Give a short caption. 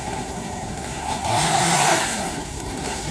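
Chainsaw engine running steadily at idle.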